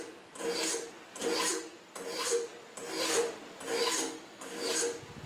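Hand file rasping across a knife blade's tang clamped in a vise, in about eight even strokes a little over one a second. Each stroke carries a ringing note.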